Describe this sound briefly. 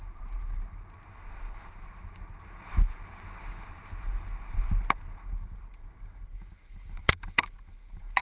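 Mountain bike descending a dirt trail, heard from a camera on the bike: a steady rush of tyre and wind noise with rumble and occasional knocks.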